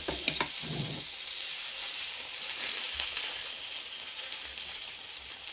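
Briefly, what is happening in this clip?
Thick slices of marbled beef sizzling steadily in a hot frying pan on a portable gas burner.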